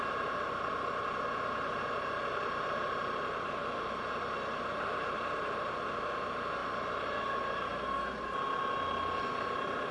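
Metal lathe running: a steady mechanical drone with a constant high whine through it, and one sharp click about ten seconds in.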